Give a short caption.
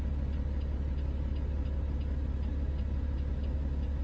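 Dump truck's diesel engine running steadily while its hydraulic hoist raises the dump box, with a constant deep low rumble.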